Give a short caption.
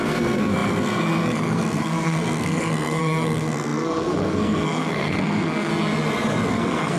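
Radio-controlled racing boats' engines running at high revs, several engine tones overlapping and wavering in pitch as the boats race and turn.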